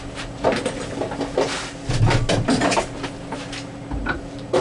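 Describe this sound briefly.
A few scattered knocks and clicks of handling and movement.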